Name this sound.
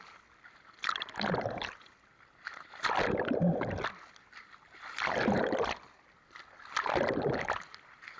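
water splashing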